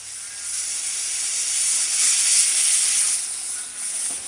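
Miniature live-steam locomotive hissing, with steam blowing out low at the front from the cylinder drain cocks as it moves off. The hiss grows steadily louder.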